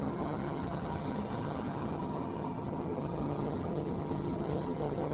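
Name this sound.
train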